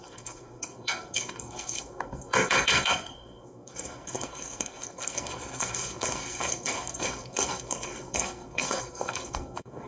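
A metal spoon clinking against a stainless steel bowl several times about two and a half seconds in, with a short metallic ring. Then a hand tossing salted, thinly sliced overripe cucumber in the bowl: a run of soft, quick rustling taps.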